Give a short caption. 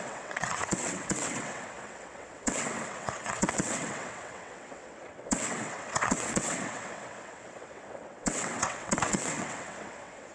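Aerial firework shells bursting in a display.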